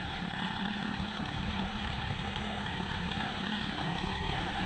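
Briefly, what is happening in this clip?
Deutz-Fahr tractor's diesel engine running steadily as it pulls a laser land leveller through loose soil.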